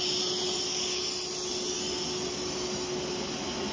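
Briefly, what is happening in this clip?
PVC profile extrusion line running.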